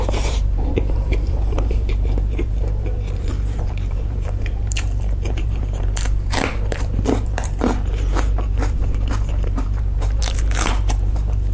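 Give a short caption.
Mouth sounds of eating by hand: chewing and biting with occasional crunches and many short sharp clicks, over a steady low hum.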